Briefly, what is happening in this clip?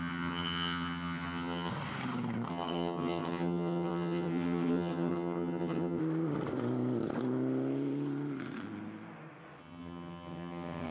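Rally cars driven flat out on a tarmac stage, one after another. Their engines rev up and drop back again and again through gear changes and lifts.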